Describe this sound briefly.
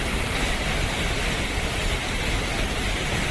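Floodwater from the opened floodgates of the Shimen Dam pouring down the spillway: a loud, steady rush of water with a deep rumble.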